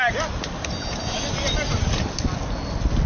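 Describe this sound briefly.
Riders' voices in a cycling pack.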